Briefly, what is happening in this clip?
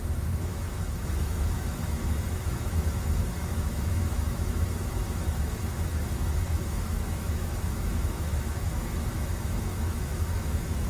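Pink noise played through a PA system as the test signal for room EQ: a steady, unbroken hiss with extra weight in the deep bass, where the EQ curve is boosted.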